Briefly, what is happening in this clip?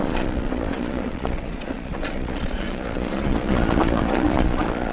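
Electric mountain bike riding down a dirt trail: tyres rolling over the dirt and the bike clattering over bumps.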